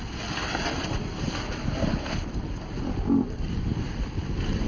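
Wind buffeting the microphone aboard a small sailboat running under spinnaker, with water rushing along the hull, and a brief louder gust a little past halfway.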